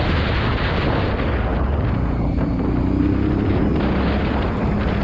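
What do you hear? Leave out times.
Honda Transalp 650's V-twin engine running under way, its revs rising and falling a few times, heard under heavy wind rush on the handlebar-mounted camera's microphone.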